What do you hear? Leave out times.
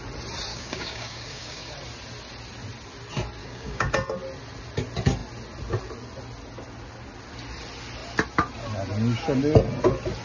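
Shrimp sizzling in hot oil and sauce in a pan while being stirred. A utensil knocks and scrapes against the pan about a dozen times at irregular moments.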